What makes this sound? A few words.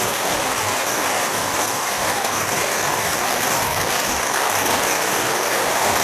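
firecrackers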